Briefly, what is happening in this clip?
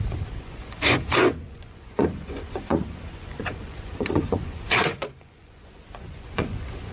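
Cordless drill driving screws through a steel strap hinge into a wooden block: the motor whirs in runs, with sharp clicks and knocks between them.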